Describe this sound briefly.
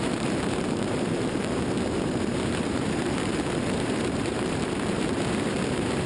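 Radio-controlled model airplane's motor and propeller running steadily, heard close up from a camera mounted on the plane, mixed with dense rushing airflow noise.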